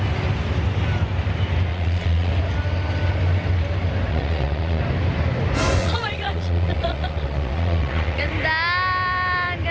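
Busy outdoor theme-park ambience with a steady low rumble. A sharp hissing burst comes about five and a half seconds in, and near the end a high-pitched voice cries out in two long held notes.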